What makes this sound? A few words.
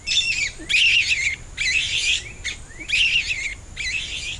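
animal call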